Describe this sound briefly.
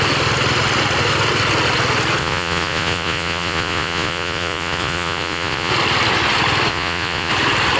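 Creek water flowing fast and steadily around a bamboo fish trap and a man's legs as it pours through the gap.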